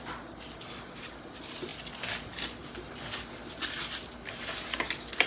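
Tissue paper being crumpled by hand into balls: an uneven, soft crinkling and rustling, with a few sharper crackles near the end.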